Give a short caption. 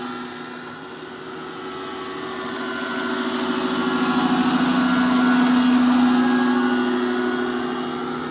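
Radio-controlled scale model helicopter flying: a steady whine from its motor and main rotor.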